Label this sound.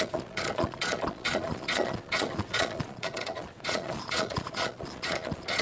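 ratchet wrench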